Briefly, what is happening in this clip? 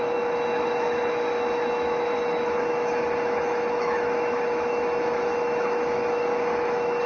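A steady, unchanging hum of several held tones over an even hiss.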